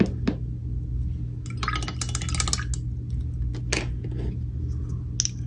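Small J. Herbin ink bottles being handled: light clicks and clinks as a bottle is set down and its screw cap is turned, with a quick run of small ticks partway through, over a low steady hum.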